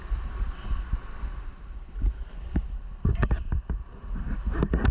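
Whitewater rushing around an inflatable kayak running a rapid, with a heavy rumble on the microphone and a few sharp knocks and splashes of water and paddle against the boat, a cluster about three and a half seconds in and another near the end.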